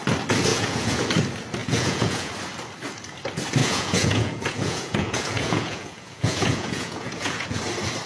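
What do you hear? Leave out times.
Heavy hail pelting down: a dense, irregular clatter of hailstones striking hard surfaces, with frequent louder thuds from the larger stones over the steady rush of the storm.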